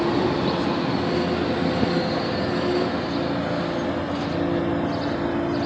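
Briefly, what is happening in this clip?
SEPTA light-rail trolley passing through a street grade crossing: the running noise of steel wheels on rail and the car's motors, with a steady hum for most of the pass.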